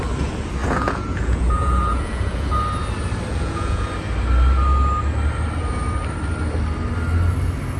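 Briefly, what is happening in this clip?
Heavy diesel engine of a snow-clearing wheel loader running under passing street traffic.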